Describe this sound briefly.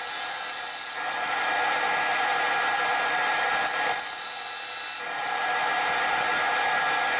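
Wood lathe running steadily with an even hum.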